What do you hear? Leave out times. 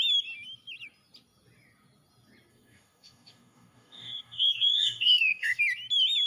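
Oriental magpie-robin (kacer) singing.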